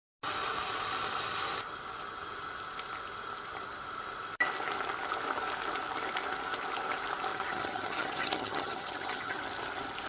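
Thick mixture of dried fruit, butter, sugar and juice bubbling at a steady simmer in a stainless steel saucepan. The sound starts about half a second in, jumps abruptly twice where the footage is cut, and stops shortly before the end.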